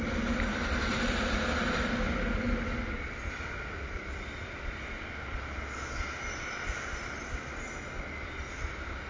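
Gerstlauer Euro-Fighter roller coaster train rolling through a dark tunnel: a steady low rumble of wheels on track, with a low droning tone that stops about three seconds in, after which the rumble is a little quieter, with faint scattered ticks.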